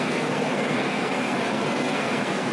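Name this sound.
fire truck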